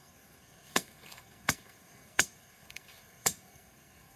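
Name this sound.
chopping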